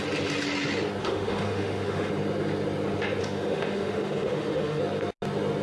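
Industrial sewing machine motor running at idle with a steady low hum, with faint fabric rustling and a few soft clicks as the sewn pouch is drawn off the machine.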